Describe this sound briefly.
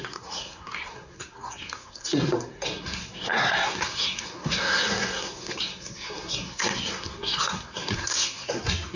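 Close-miked eating: a person chewing mouthfuls of rice and egg curry eaten by hand, with wet smacking and squelching mouth sounds. It comes in irregular bursts, several of them louder.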